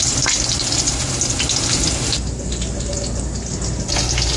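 Salmon fillets frying in hot oil in a pan: a steady crackling sizzle with one sharp pop about half a second in. The sizzle drops away for about a second and a half in the middle, then comes back near the end.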